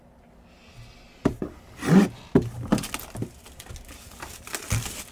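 Cardboard jersey box being handled and opened: a short sliding scrape about half a second in, then a run of knocks and handling noise with plastic rustling.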